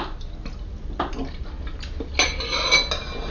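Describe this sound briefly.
Metal spoons clinking and scraping against soup bowls during eating.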